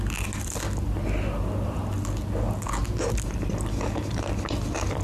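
A person biting into and chewing a sauce-topped sushi roll, with irregular short sharp clicks of the bites and chewing.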